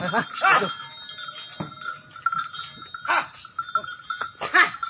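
Bells on a team of draught cattle ringing steadily as they haul a loaded cart uphill, with a few short calls, one near the start and two more later.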